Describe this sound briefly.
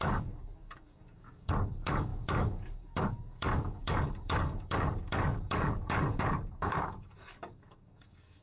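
Hammer driving nails through round wooden poles into a wooden rail.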